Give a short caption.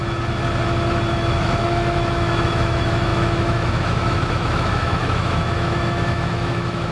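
Wheel loader with a front-mounted Larue snowblower running steadily, its diesel engine and spinning blower drum chewing through a snowbank and casting snow into a dump truck alongside.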